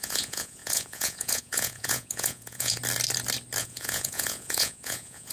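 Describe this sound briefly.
Close, irregular crackling and scraping.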